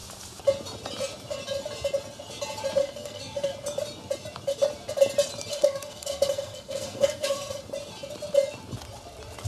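Bells on a walking flock of sheep, clanking irregularly as the animals move; the bells start about half a second in and stop near the end.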